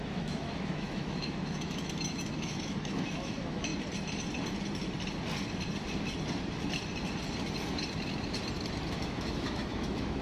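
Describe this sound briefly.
Pakistan Railways PHA-20 2000 hp diesel locomotive running with a steady low engine rumble, heard up close beside the locomotive, with a few scattered metallic clanks.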